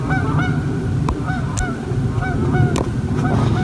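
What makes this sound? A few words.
geese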